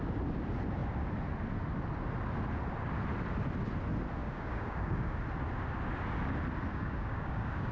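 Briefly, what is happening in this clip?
Steady road and traffic noise of a car driving through city streets: low engine and tyre rumble with the wash of surrounding vehicles.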